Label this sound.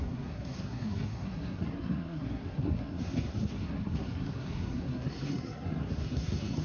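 freight train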